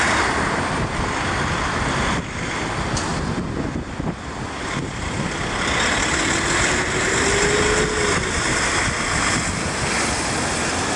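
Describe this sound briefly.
Steady road traffic noise from vehicles passing close by.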